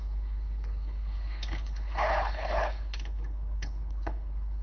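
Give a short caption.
Light scattered clicks and taps of a handheld radio's antenna and lead being moved over a transceiver's circuit board.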